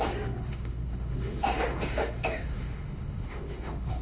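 A person coughing: one short cough near the start, then a sharp cough a little before the middle followed by a few more. A low steady hum runs underneath.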